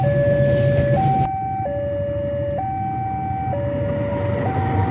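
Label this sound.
level crossing alarm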